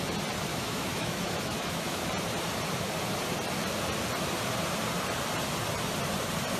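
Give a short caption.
Water released from a dam outlet, a high-pressure jet crashing into a gorge pool with a steady, loud rushing noise.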